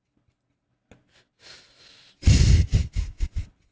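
A man's breathy laughter: a soft breath, then a run of short, loud bursts of laughing through nose and mouth about two and a half seconds in.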